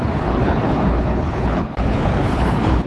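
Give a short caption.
City street traffic, with a vehicle passing close by: engine and tyre noise with a deep rumble.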